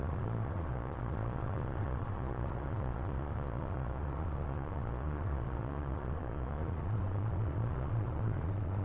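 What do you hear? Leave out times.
Tecnam Astore's Rotax 912 flat-four engine and propeller in flight, heard from inside the cockpit as a loud, steady drone.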